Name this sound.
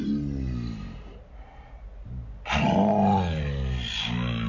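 human grunt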